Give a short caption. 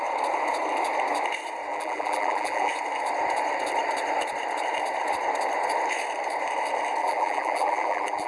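Scratchbuilt gas-fired live steam geared locomotive, a small garden-gauge model, running: a steady hiss from its burner and steam, with a light metallic rattle and clinking from its gearing and motion.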